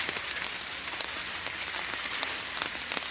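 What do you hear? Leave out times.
Hail and rain pattering densely on roofs and ground: a steady hiss of many small impacts.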